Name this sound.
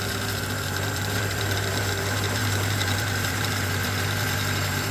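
electric motor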